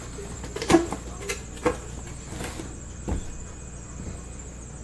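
A cardboard shoe box being handled: a few sharp knocks and scrapes, the loudest about a second in and another near two seconds, then a dull thump a little after three seconds.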